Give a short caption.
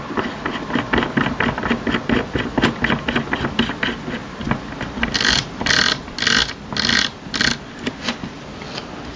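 Small metal clicks and short rasping scrapes from hand work on a Kodak Retina Ia camera body: the top housing being seated and its tiny screws driven with a small screwdriver.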